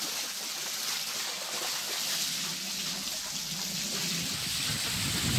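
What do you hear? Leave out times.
Water from a hose jetting onto a metal farm trailer's bed and splashing off onto the wet ground: a steady hiss with spatter.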